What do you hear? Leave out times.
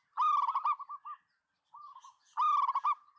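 Zebra dove (perkutut) cooing in its rolling 'kerot' call, a call used to set other perkutut singing.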